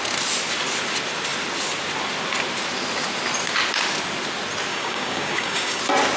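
A sheet of paper rustling and crinkling as it is folded and creased by hand, with a sharper crackle about three and a half seconds in and another near the end.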